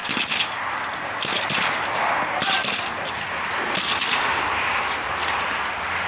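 Sharp cracks from a dog-training decoy's stick being struck, in quick double cracks about once a second, four times over, then a single fainter crack.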